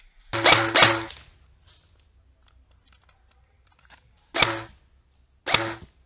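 Airsoft rifle firing four shots: two in quick succession under a second in, then two more about a second apart near the end, each a sharp crack with a short ringing tail.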